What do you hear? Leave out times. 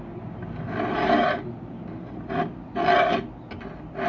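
Large hand file rasping across a small steel file clamped in a bench vise, about eight separate strokes in uneven groups. The old file is being shaped into a knife blank.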